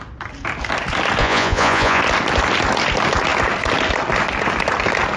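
Audience applauding: a few scattered claps at first, swelling into full applause about half a second in and holding steady.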